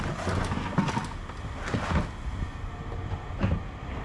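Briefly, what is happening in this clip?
Pieces of scrap metal clanking and scraping as they are thrown down, a handful of irregular strikes with short metallic squeals, over a steady low engine hum.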